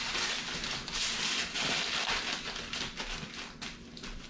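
Aluminum foil crinkling and crackling irregularly as it is folded and pressed by hand around sandwich buns.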